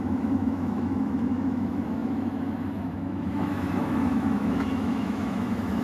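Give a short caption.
Hyundai 215L crawler excavator's diesel engine running steadily under load as it digs and swings.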